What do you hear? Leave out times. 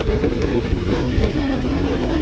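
Yamaha MT-03's parallel-twin engine through a freshly fitted Yoshimura R11 slip-on exhaust, cruising at a steady speed.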